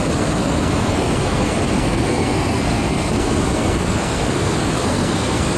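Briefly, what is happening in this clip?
Waterfall: white water cascading over rock ledges, a steady even rush.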